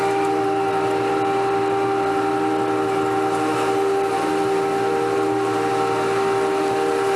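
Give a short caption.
Riding lawn mower with a rear collection hopper running steadily under way: a constant engine drone with a steady whine of several held tones over it.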